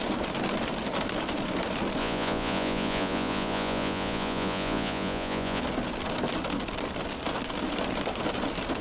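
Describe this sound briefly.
Steady rain on a window pane: a dense, even hiss of many small drops tapping the glass, with no change in strength.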